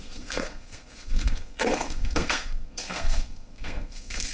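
Rustling and light knocks of kitchen containers and a measuring spoon being handled while salt is measured out, in several short bursts.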